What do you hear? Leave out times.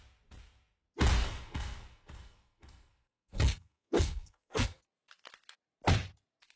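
Heavy slap and punch hits on a person's body, played back slowed down: about eight separate impacts at uneven intervals, two of them with long drawn-out tails.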